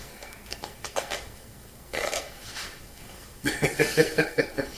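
Light clicks and taps of small brewing tools being handled, then a man laughing heartily in a quick run of 'ha-ha' pulses about four seconds in.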